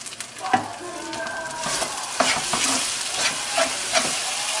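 Fried rice sizzling in a nonstick wok as a stainless steel ladle stirs and scrapes it, with repeated clicks of the ladle against the pan. The sizzle gets louder about two seconds in.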